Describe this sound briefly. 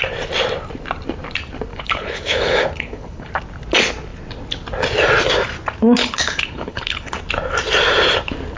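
Close-miked chewing and wet mouth sounds of a man eating snail curry and rice by hand: irregular smacks and sharp clicks.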